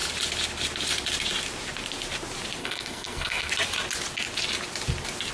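Small plastic spoon stirring candy sauce in a thin plastic tray, making a quick run of light clicks and scraping taps against the plastic.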